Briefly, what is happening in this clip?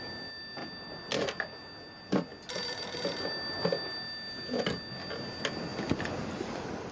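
A telephone ringing.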